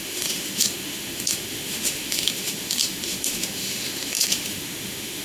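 Folded paper crinkling and creasing between the fingers as the origami parrot's head is outside-reverse-folded: a handful of short, sharp crackles at irregular moments over a faint steady hum.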